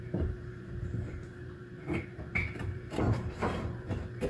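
Irregular light knocks and bumps as a new woodstove baffle wrapped in a fire blanket is worked up into place inside the firebox, the loudest knock about three seconds in.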